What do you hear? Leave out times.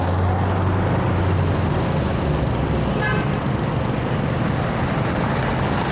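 Road traffic running past steadily.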